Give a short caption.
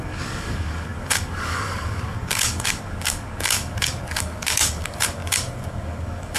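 A Moyu RS3M 2020 3x3 speedcube being turned fast during a timed solve: irregular sharp plastic clicks and clacks of the layers snapping into place, coming in quick clusters.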